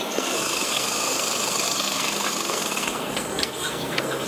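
An outdoor winter soundscape: a steady rattling buzz for the first three seconds or so, then many short, quick downward chirps from small birds calling, over a low steady hum.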